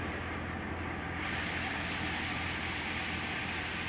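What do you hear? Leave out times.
Tractor-driven chickpea threshing machine running while being fed chickpea plants: a loud, steady drone with a constant low hum under a rushing noise.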